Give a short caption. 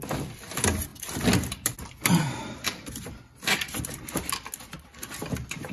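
Irregular clicks, knocks and rattles of hand tools and plastic and metal engine parts being handled while the intake manifold of a 5.3 V8 is being taken off.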